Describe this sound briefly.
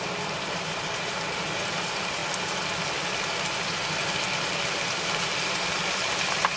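Sliced vegetables sizzling in oil in a frying pan as they are stir-fried: a steady hiss that builds slightly, with occasional clicks of the spatula against the pan.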